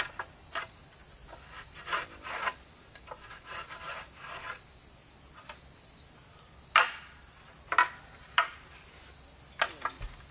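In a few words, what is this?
insects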